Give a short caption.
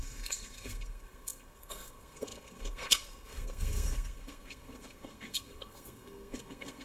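Close-miked eating: a person chewing dragon fruit and a fried fish taco, with soft wet mouth clicks and small crunches coming irregularly.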